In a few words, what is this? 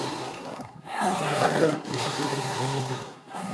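lion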